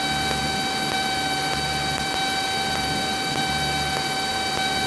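Steady electrical hiss and hum from a Cessna 172's intercom audio feed, with several fixed whining tones and only a faint low rumble of the engine. Faint ticks repeat a little under twice a second, and one sharper click comes about two seconds in.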